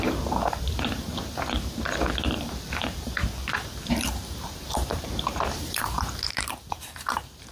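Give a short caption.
Close-miked chewing of soft, sticky cream-cheese-filled glutinous rice cake (chapssaltteok): a dense run of sharp, wet mouth clicks and smacks.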